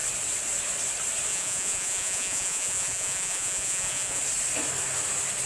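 Steady high-pitched hiss without a break; no woodpecker drumming or tapping is heard.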